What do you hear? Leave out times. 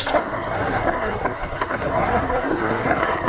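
Small drum concrete mixer running steadily, its motor and turning drum churning a cement, sand and gravel mix. Sharp scrapes and knocks come now and then as more aggregate is shovelled in.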